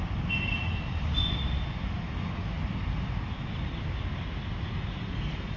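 Outdoor background noise: a steady low rumble, with a few short, high chirps in the first two seconds.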